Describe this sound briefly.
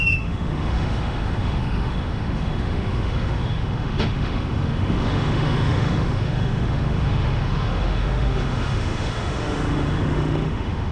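Street traffic: a steady low rumble of passing motor vehicle engines.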